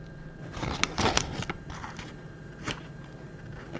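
Plastic snack-bar wrapper crinkling as it is handled: a run of crackles about a second in and a single crackle near three seconds.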